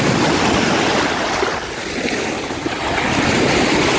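Small sea waves breaking and washing up on a sandy beach, with wind on the microphone. The surf eases off about halfway through and builds again near the end as another wave breaks.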